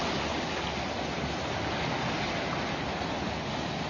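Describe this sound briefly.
Steady rush of seawater washing over shoreline rocks, with wind on the microphone.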